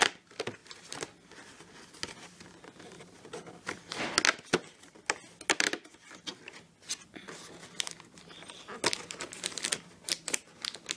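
Cardboard door of a chocolate advent calendar being pushed in and torn open by hand, with irregular crinkling and tearing of the card and packaging. The crackles come in clusters, loudest just after the start, about four and a half seconds in, and again near the end.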